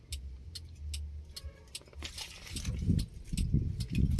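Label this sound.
hazard flasher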